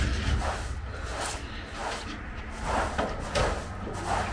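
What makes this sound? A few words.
broom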